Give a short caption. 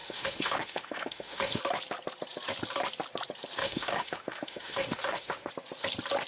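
Hydraulic ram pump running: its waste valve clacks shut in a steady repeating beat, each stroke sending a spurt of water splashing out onto the ground.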